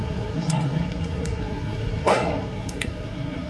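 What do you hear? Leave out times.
Tableware at a meal.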